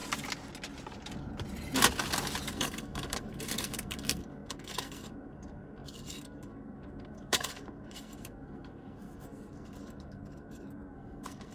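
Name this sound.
paper bag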